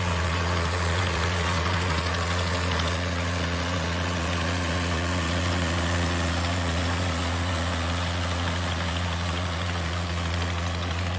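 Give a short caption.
Caterpillar D6C crawler tractor's diesel engine running steadily under load as it drags a cultivator through hard-packed soil.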